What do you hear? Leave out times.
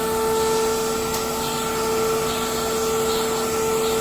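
Vacuum cleaner running steadily with a constant whine over a rushing hiss, its hose end sucking dust from foam air-conditioner filter pads.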